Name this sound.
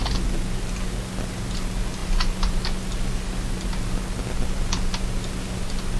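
keyboard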